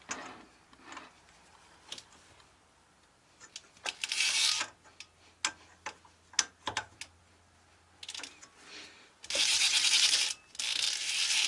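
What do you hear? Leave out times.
Hand adjustments on a four-jaw lathe chuck while a cast iron cylinder is being indicated in.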